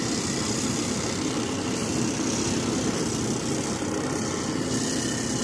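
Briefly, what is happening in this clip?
Electric drum sander running steadily while a pine wood edge is pressed against it: a constant motor hum with the hiss of abrasive on wood.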